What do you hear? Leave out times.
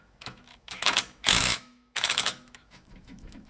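A Ryobi cordless impact tool hammers a bolt down at the tire carrier's pivot.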